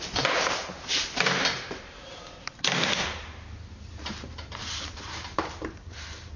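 A black hard-shell briefcase is set down on a table and opened: a knock as it lands, then a few short scrapes and clicks as it is handled, its latches are worked and the lid is lifted.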